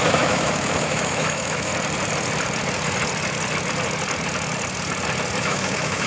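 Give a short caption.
Old tractor engine running steadily while it pulls a grain binder.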